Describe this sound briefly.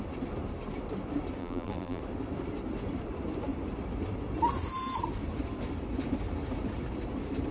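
Train carriage interior.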